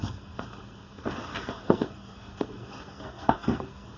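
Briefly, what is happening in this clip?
Small objects being handled and put away: scattered light knocks, taps and rustles at irregular intervals.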